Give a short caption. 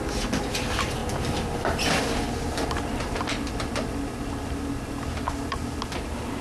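Scattered small clicks, taps and rustles of plastic packaging being handled and opened by hand.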